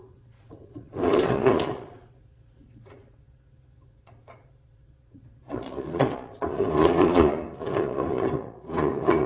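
Vevor 3-ton ratcheting arbor press being worked by hand, its metal ratchet, gear and ram clattering and sliding. There is a click just after the start, a short burst of rattling about a second in, then a longer stretch of clatter from about five seconds in until just before the end.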